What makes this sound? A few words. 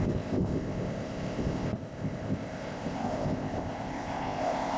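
jet engine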